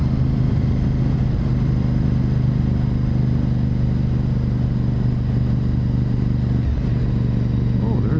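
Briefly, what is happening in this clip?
Honda RC51 SP2's 1000cc V-twin engine running steadily at an even cruising speed while riding, with no revving or gear changes.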